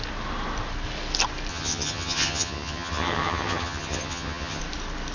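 Metal tags on the collars of two Labrador retrievers jingling in scattered light clinks as the dogs bound through deep snow.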